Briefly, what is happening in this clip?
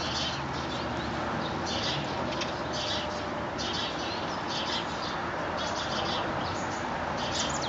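Small birds chirping in short, irregular bursts of high calls, over a steady background hiss.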